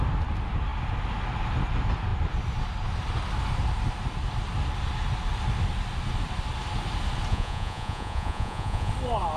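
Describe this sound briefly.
Steady rush of wind on a bike-mounted camera's microphone while riding a road bike at about 40 km/h, with the hiss of tyres on asphalt underneath.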